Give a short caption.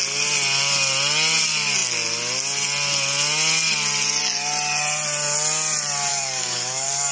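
Stihl FS 235 brush cutter's two-stroke engine running at high revs while its trimmer head cuts tall grass.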